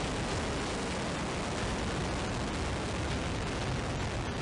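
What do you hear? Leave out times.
Hwasong-18 solid-fuel ICBM's rocket motor at liftoff.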